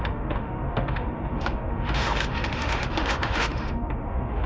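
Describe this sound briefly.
Chewing a mini pancake bite: small mouth clicks and smacks.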